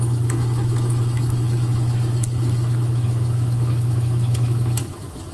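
Drill press motor running steadily with a low hum, switched off about four and a half seconds in and winding down. A few light clicks from the handle block being handled on the bit.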